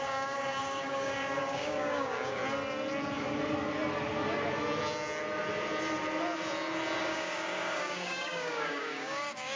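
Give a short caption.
Racing snowmobile engines running at high revs as the sleds skim across open water, their pitch wavering and gliding up and down through the turns.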